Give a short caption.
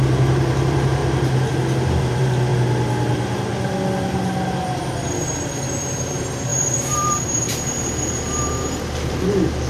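A 2007 New Flyer D40LF transit bus under way, heard from inside the cabin: its 8.9 L Cummins ISL diesel and Allison automatic transmission running, the engine note rising and falling as the bus speeds up and slows.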